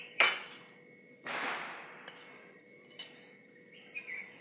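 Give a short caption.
Metal spatula and steel spoon clinking and scraping against a stainless-steel thali as khoya is spread and pressed flat in it.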